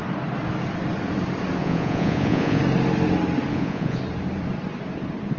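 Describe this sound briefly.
Road traffic going by on a wide city street.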